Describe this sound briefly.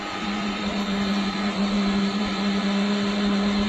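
Honda CBR650R inline-four motorcycle engine running at steady high revs while riding, its note held level for most of the stretch.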